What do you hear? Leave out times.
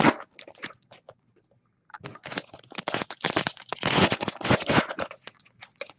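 Foil trading-card pack wrapper crinkling and crackling as it is torn open and handled, in three long bursts with short pauses between.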